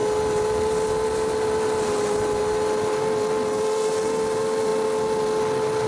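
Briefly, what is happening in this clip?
ZMR250 quadcopter's brushless motors and propellers giving a steady whine in flight, pitch holding nearly level with slight dips, heard from a camera mounted on the quad, over a hiss of rushing air.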